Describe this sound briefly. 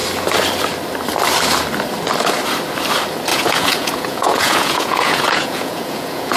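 Hands squeezing and mixing milk-soaked bread in a disposable aluminium foil pan.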